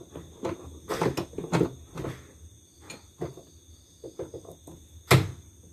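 Soft, irregular knocks and clicks from a CNY portable embroidery machine being tried, with one sharp click about five seconds in; its main motor fails to turn.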